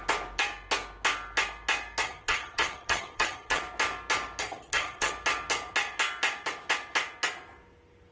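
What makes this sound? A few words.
chipping hammer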